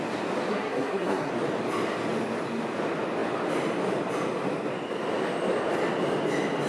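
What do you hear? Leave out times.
New York City Subway R160B train pulling out of an underground station and running past close by: a steady loud rumble of wheels on rail, with a few brief high wheel squeals.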